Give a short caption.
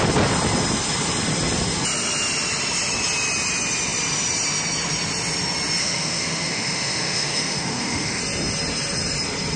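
Jet fighter's twin engines on a carrier catapult winding up for launch: a high whine that dips slightly.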